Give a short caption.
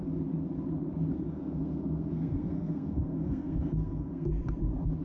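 A steady low engine-like drone.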